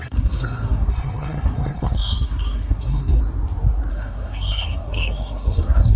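A small songbird chirping: a string of short, high, thin notes, some falling in pitch. Underneath is a steady low rumble, the loudest part of the sound, which cuts off suddenly near the end.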